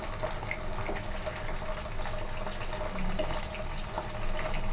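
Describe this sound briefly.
Chicken 65 pieces shallow-frying in oil on a low flame: a steady sizzle with many small crackling pops, while the pieces are turned over in the pan with a wooden spatula.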